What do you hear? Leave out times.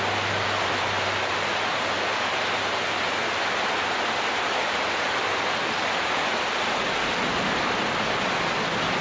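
Steady rushing of water flowing in a shallow stream, an even, unbroken noise.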